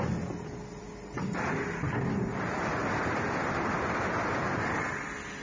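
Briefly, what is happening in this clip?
PET bottle blow moulding machine working.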